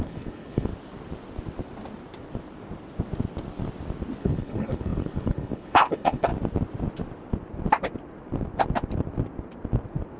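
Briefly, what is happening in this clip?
Handling noise from fitting pads and straps onto an electric unicycle.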